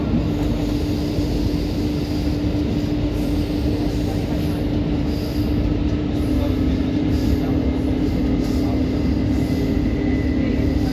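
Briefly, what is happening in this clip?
Passenger train running, heard from inside the carriage: a steady rumble of wheels on track under a constant hum.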